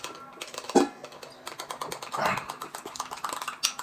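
Spoon and chopsticks clicking and tapping against bowls during a meal: a run of small irregular ticks, with one sharper knock about a second in and a short noisy eating sound around the middle.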